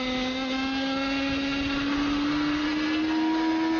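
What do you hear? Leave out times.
Sport motorcycle engine running hard at high revs, heard from the rider's seat. The pitch holds high with brief breaks and small steps at gear changes.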